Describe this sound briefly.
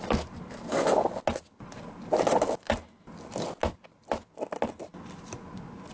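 A seam ripper cutting through the stitches that hold the leather swoosh on an Air Jordan 1 upper.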